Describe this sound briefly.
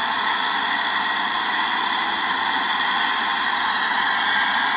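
Helicopter turbine engines spooling up.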